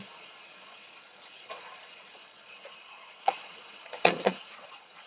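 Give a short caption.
Tap water running steadily into a stainless steel sink over water spinach being washed, with a few sharp knocks and clatters from the plastic colander and bowl being handled.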